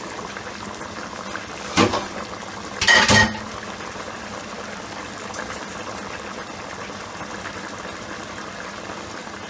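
Tomato sauce simmering and bubbling steadily in a pan on a gas burner, with two sharp clatters of cookware about two and three seconds in, the second one the loudest.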